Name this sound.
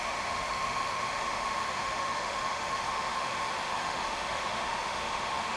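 hair dryer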